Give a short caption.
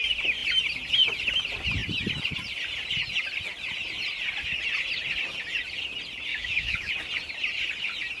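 A flock of baby chicks peeping constantly, a dense chorus of short high cheeps overlapping without a break.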